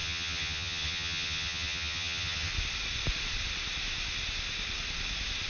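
Steady rushing of a large waterfall in full flow, with a small knock about halfway through.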